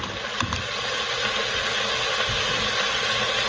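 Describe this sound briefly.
Beef stew meat browning in a Crock-Pot Express inner pot on the sauté setting, sizzling steadily, while a utensil stirs the meat and now and then knocks and scrapes against the pot.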